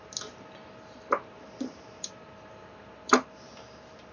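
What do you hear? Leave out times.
Light clicks and taps of multimeter test probes being handled and touched against a laptop battery pack's 18650 cells, about six in all.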